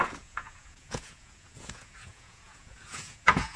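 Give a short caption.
Hollow wooden knocks and clacks of bamboo poles being struck and handled.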